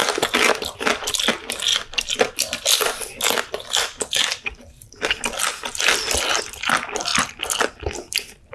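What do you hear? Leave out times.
A man eating with his mouth: slurping and chewing thick sauced noodles and biting into pan-fried dumplings. The bites and chews come in a dense run of short sounds with brief pauses.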